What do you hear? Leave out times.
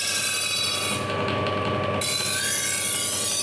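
Knife blade ground against a spinning sandpaper-faced plywood wheel on a homemade lathe to straighten its edge.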